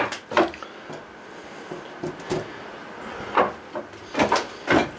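Footsteps in flip-flops on loose wooden floor slats and plywood: a string of irregular wooden knocks and clacks, most of them in the second half.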